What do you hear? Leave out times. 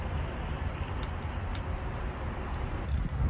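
Small scattered clicks and clinks of metal parts and tools being handled while the poppet valve assembly is fitted back onto a Mercury two-stroke outboard, over a steady low rumble; the engine is not running.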